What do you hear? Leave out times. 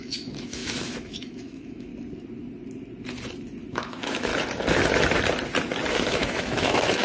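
Packing material crinkling and rustling as it is handled and worked open.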